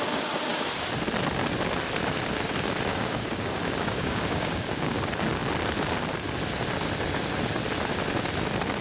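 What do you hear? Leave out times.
Octocopter's eight electric motors and propellers whirring steadily in flight.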